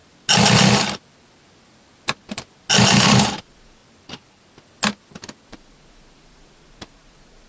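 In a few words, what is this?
sewing machine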